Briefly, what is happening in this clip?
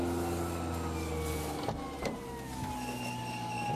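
Suzuki off-roader's engine revving as it is winched forward through mud.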